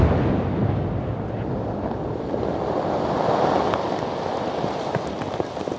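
Controlled detonation of WWII 270 mm artillery shells from a German Nussknacker beach obstacle: one sharp blast, then a long rumble that slowly fades. Scattered ticks of falling debris come near the end.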